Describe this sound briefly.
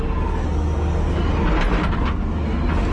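Kubota skid steer's diesel engine running steadily, heard from inside the operator's cab, with scattered clunks and knocks.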